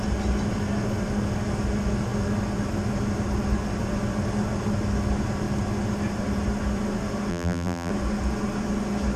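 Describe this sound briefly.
Steady low machine hum with an even hiss, unchanging throughout, with a few faint knocks.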